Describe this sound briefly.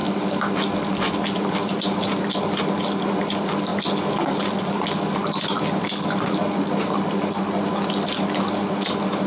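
Close-miked eating sounds: wet mouth clicks and smacks while chewing roast chicken and rice eaten by hand, scattered all through, over a steady low hum.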